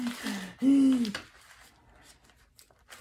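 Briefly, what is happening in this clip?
Package wrapping crinkling and tearing as a parcel is cut open with scissors, in many small irregular crackles.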